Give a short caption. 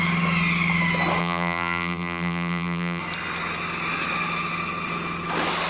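Orca (killer whale) calls.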